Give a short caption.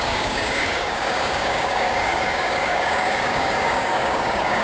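1/10-scale RC crawler truck's electric motor and gearbox whining steadily, with a slight rise and fall in pitch, while it wades through muddy water, with the splash and swish of water around the wheels and low rumbles of wind on the microphone.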